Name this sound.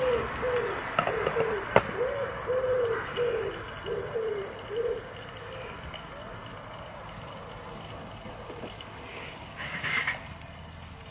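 pigeon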